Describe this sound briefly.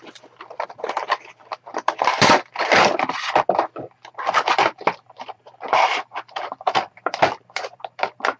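Small cardboard toy boxes and their packing being opened and handled by hand.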